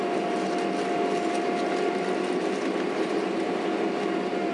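Cabin noise inside a Boeing 767-300 taxiing: the engines' steady whine over a dense hum. A sharp click comes just after the start, and the whine dips slightly in pitch near the end.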